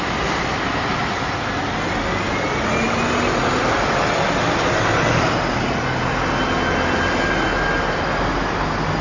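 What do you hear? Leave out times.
Road traffic on a city street: steady engine and tyre noise.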